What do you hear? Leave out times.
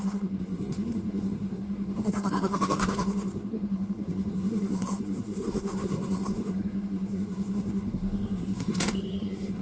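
Pencil shading on drawing paper.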